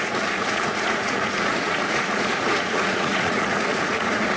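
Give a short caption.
Audience applauding steadily: a sustained round of clapping from a large crowd.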